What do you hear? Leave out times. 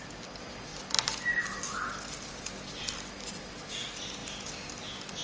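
Sheet of origami paper being folded and creased by hand.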